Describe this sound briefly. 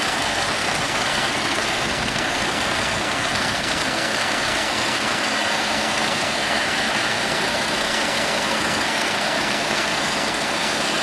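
John Deere 5125ML tractor's diesel engine idling steadily.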